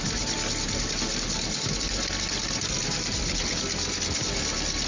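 Pepper grinder being twisted to grind black pepper, a steady run of rapid, even grinding clicks.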